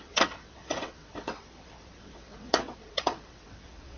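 Irregular sharp clicks of a hand screwdriver working a small screw into a printer's plastic chassis, some coming in quick pairs.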